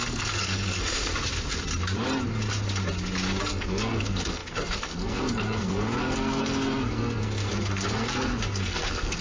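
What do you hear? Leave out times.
In-cabin sound of a BMW 325 rally car's straight-six engine at full stage pace, the revs climbing and falling again and again through gear changes and lifts.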